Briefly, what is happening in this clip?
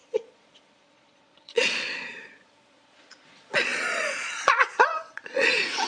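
People laughing in four short bursts on a phone video call.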